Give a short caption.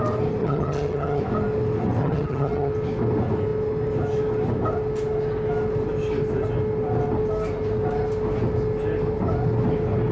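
CAF Civia commuter electric train running, with a steady, unchanging tone from its Siemens traction converter over the rumble of the wheels on the track and scattered short clicks from the rails.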